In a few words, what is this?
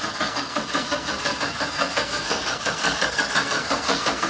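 engine starter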